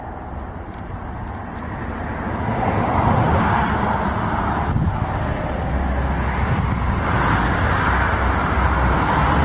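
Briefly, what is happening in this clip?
Twin-engine jet airliner's engines at high power during its takeoff roll on a wet runway, a loud rumble with tyre and spray noise.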